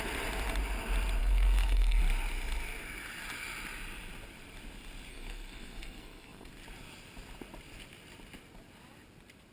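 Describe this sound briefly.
Snowboard sliding and carving over snow, a steady hiss and scrape of the board on the snow.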